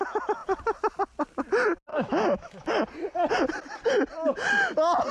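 People laughing hard in rapid, breathless bursts, one short rising-and-falling cry after another, a few per second.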